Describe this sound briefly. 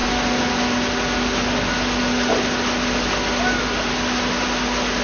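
Steady machinery hum of a large river passenger motor ship passing close by: engines and ventilation give one constant low tone with fainter higher tones over a wash of noise.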